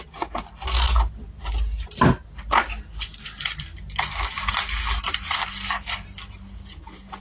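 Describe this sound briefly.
Scissors snipping through a printed paper picture.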